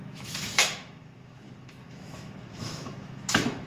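Steel tape measure blade retracting and snapping shut into its case about a second in, then a few shorter clacks and knocks near the end, over a steady low hum.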